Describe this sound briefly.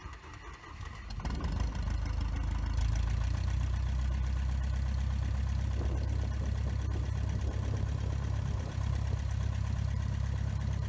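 Grumman Cheetah's four-cylinder Lycoming O-320 piston engine, running uncowled, starting up: a brief uneven cranking and catch.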